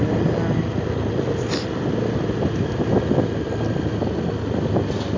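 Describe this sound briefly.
Small motorcycle engine running steadily on the move, with wind and road noise.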